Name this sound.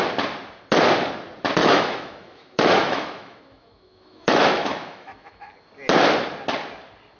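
fireworks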